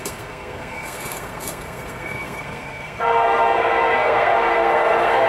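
Diesel locomotive air horn, on the lead unit NS SD80MAC No. 7211, sounding a multi-note chord. It starts suddenly about two and a half seconds in and is held steadily.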